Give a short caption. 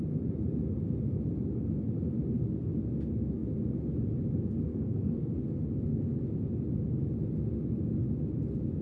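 Airliner in flight heard from inside the cabin: a steady, even low rumble of engines and rushing air that holds unchanged throughout.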